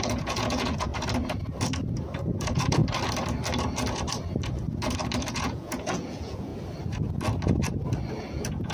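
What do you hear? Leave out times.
Lock pick and tension wrench working inside a Travex pin-tumbler door lock cylinder: a steady run of rapid, irregular metallic clicking and scraping as the pins are picked one by one.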